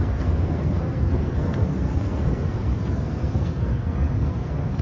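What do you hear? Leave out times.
Steady wind noise rumbling on the microphone of a camera mounted on a moving Mango velomobile, mixed with the velomobile's rolling road noise.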